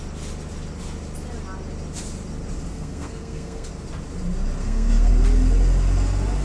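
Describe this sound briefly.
Diesel engine of a Dennis Dart SLF single-deck bus idling steadily.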